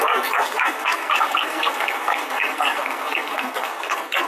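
Audience applauding, a dense burst of clapping that thins out into scattered claps.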